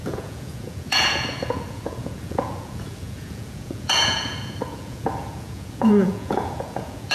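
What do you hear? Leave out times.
A metal spoon stirring oiled small potatoes in a glass mixing bowl: soft knocks of potatoes and spoon throughout.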